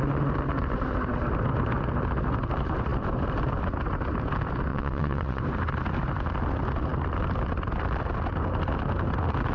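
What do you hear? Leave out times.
Racing kart's two-stroke engine heard from a camera on the kart, its pitch rising and falling with the throttle through the corners, under a heavy steady hiss of wind and water spray.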